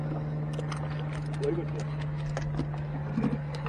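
A small motor hums steadily at one low pitch, with scattered light clicks and faint voices.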